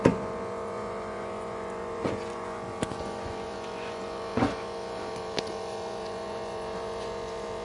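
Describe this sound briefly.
Aquarium filter pump motor humming steadily, with water bubbling from its outlet.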